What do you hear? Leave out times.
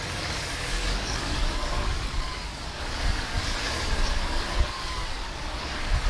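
Jeepney engine and road noise heard from a ride in traffic.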